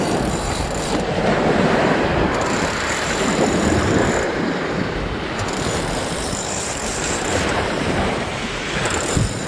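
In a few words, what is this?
fishing reel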